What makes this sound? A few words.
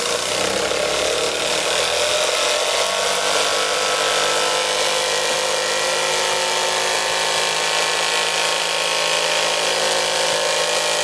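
steam engine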